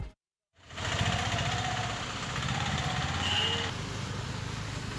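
After a moment of silence, the small engines of auto-rickshaws and motorbikes run steadily as they drive through a flooded street.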